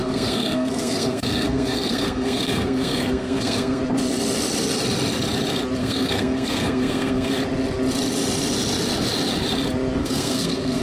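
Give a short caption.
Hand-held turning tool cutting a spinning wooden vase on a wood lathe, a continuous scraping hiss with short ticks.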